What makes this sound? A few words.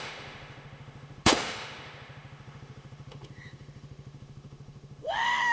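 gun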